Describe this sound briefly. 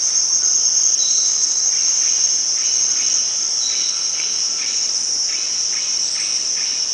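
Rainforest insect chorus: a steady high-pitched drone.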